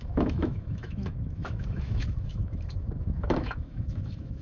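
Wind buffeting the microphone on an open boat at sea, a heavy steady rumble, with a few short knocks and clicks as a caught fish and its line are handled on the boat's slats.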